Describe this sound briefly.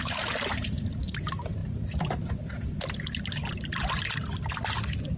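Hands groping and sloshing in a shallow pool of muddy water while feeling for fish, with scattered splashes and drips.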